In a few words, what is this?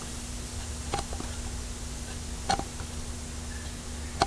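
crimping pliers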